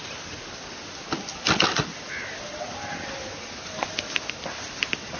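An insect's steady, high-pitched trill, pulsing fast and evenly. A few faint clicks, and a low rustle near the end.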